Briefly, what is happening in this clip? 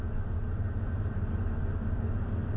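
Scania K320IB bus running steadily on the road: an even low engine drone with road noise, and a few faint clicks or rattles now and then.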